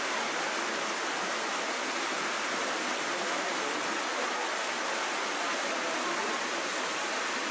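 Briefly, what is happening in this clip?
Kozyrek waterfall on the Kobalar-Su river: a thin fall of water spilling over a rock ledge and splashing onto stone, a steady rushing hiss.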